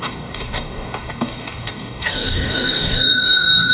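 A series of light clicks, then about halfway through a telephone bell starts ringing loudly and steadily as the call comes through, still ringing at the end.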